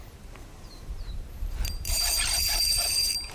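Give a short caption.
Daiwa spinning reel being cranked under heavy load, its gears and slipping drag whirring and ratcheting against a large hooked catfish.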